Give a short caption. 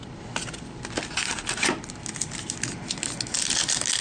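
Foil wrapper of a hockey card pack being torn open and crinkled by hand.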